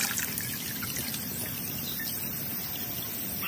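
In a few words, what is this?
running water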